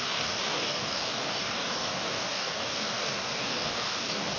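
Steady, even outdoor hiss of weather noise, with no distinct events.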